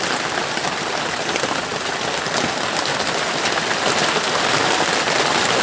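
Steady rain, an even hiss with faint scattered drips, heard from inside a thatched hut.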